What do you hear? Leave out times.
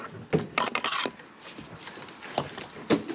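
Steel bricklaying trowel scraping and clinking on concrete blocks and the mortar board as mortar is picked up and spread, with irregular sharp knocks.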